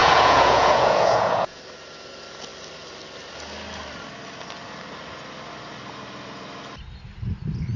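A heavy truck passes close by with a loud, even rush of engine and tyre noise that cuts off sharply about one and a half seconds in. Then comes a much quieter, steady vehicle engine hum, and near the end a low, uneven rumble.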